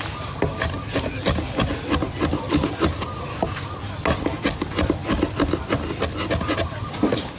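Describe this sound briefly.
Cleaver chopping garlic cloves on a wooden cutting board.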